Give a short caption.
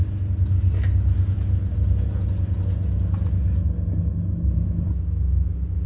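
Low, steady rumbling drone.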